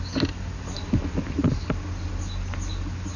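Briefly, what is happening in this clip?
Steady low electrical hum of background noise, with a few faint clicks and soft, high-pitched chirps scattered through it.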